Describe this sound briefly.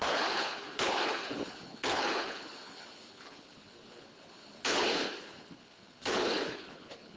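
Handgun shots fired in strings.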